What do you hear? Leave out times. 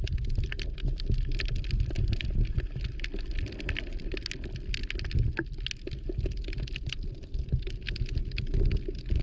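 Underwater sound picked up by a submerged camera: a steady low rumble of moving water with a constant fine crackle of small clicks.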